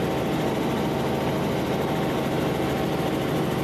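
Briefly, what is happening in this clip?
Helicopter in steady flight heard from inside the cabin: a constant drone of engine and rotor with several unchanging hum tones.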